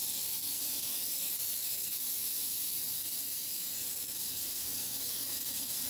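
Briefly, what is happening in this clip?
CNC milling machine cutting a split gear's tooth profile with an end mill.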